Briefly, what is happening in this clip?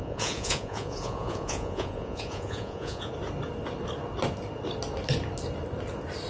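A metal spoon clinking a few times against a ceramic soup bowl, with quiet mouth sounds of eating spoonfuls of rawon soup with rice.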